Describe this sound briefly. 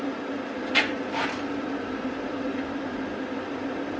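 A steady hum runs throughout, with a few light metal clicks.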